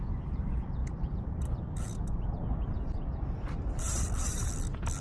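Spinning reel ratcheting and clicking as a hooked fish is played on the rod, with a louder, high hissing rush about three and a half seconds in.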